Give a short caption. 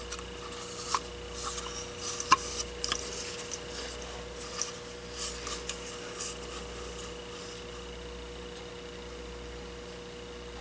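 Hands turning and handling a plastic-housed induction light bulb.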